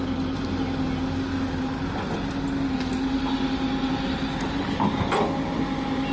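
Hyundai crawler excavator's diesel engine running steadily under work, with a sharp knock right at the start and two more close together about five seconds in as the bucket digs into the soil.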